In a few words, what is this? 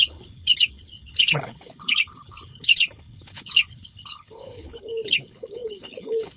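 hammer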